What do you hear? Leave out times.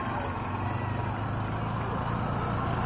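Crowd chatter with a small utility vehicle's engine running.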